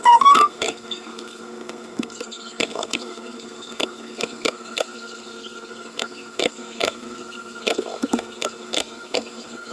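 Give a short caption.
Computer mouse clicking over and over at an irregular pace, faint, over a low steady electrical hum.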